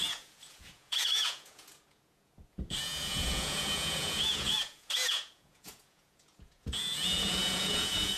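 Handheld electric drill with a 1/2-inch bit boring holes through drywall for toggle anchors. It runs in bursts of about two seconds with a steady whine, stops between them, and after each run gives a short, sharp spurt.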